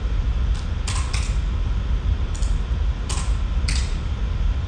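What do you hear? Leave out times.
Scattered clicks of computer keys and mouse buttons, about ten, irregularly spaced and some in quick pairs, over a steady low background hum.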